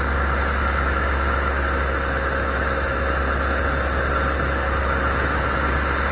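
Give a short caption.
Paramotor engine and propeller running steadily in flight.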